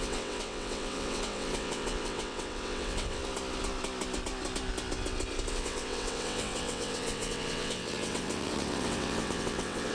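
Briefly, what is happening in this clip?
Yamaha YZ250 two-stroke single-cylinder dirt bike engine running.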